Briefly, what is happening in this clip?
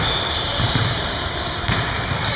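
Basketballs bouncing on a hardwood gym floor at irregular intervals, with short high sneaker squeaks, and indistinct talk echoing in a large gym.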